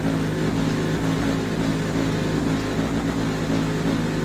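A competition car-audio system's subwoofers playing heavy bass at about 151 dB during a timed bass-boxing run. The bass comes as a steady, pulsing drone, heard heavily distorted.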